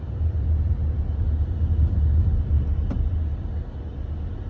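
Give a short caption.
Car driving along a road, heard from inside the cabin.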